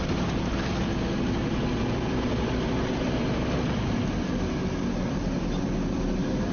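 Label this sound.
bus engine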